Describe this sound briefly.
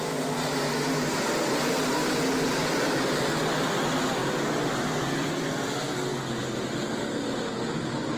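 A pack of dirt modified race cars' V8 engines running hard on the track, many engine notes overlapping in a loud, steady drone.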